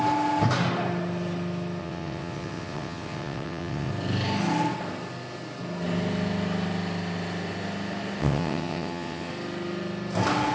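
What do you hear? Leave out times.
Hydraulic charcoal briquette press cycling.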